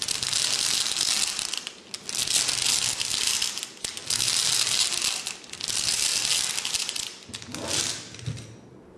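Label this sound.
glass stones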